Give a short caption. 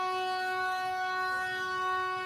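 Darjeeling Himalayan Railway toy train locomotive sounding one long, steady whistle on a single pitch, starting suddenly and held without a break.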